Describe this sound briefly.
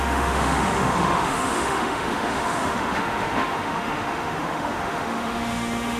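Train running through a multi-track station yard: a steady rumble.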